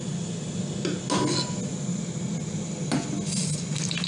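A metal kitchen utensil clinks twice against a frying pan or dish, the first clink leaving a short ringing tone, as potatoes are picked up to go into the hot oil.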